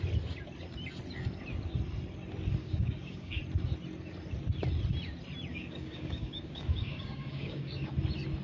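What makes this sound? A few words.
birds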